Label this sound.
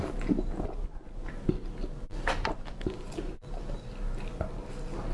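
eating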